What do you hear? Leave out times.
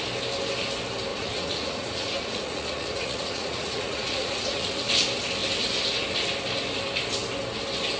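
Water running steadily from a bathtub faucet into the tub.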